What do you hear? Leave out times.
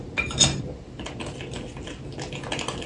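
Wire whisk stirring chocolate cupcake batter in a ceramic bowl: faint, irregular clicks and scrapes as the whisk knocks against the bowl.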